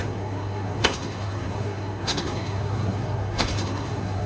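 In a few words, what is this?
Stirling engine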